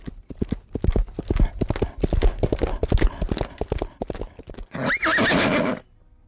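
Horse hooves galloping in quick, irregular beats for about five seconds, then a horse whinnying briefly with a wavering pitch before it stops abruptly.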